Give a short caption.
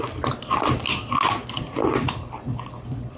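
Close-miked eating.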